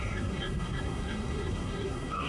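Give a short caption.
Birds calling over water.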